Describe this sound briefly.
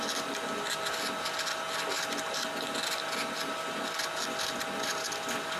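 A #11 3 mm gouge making short, irregular scraping cuts into the carved wood, incising fine hair lines in a beard, over a steady hum.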